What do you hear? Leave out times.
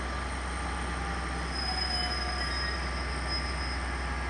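Freight train passing, a steady heavy rumble of wagons on the rails.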